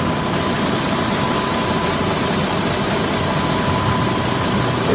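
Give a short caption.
Truck engine idling.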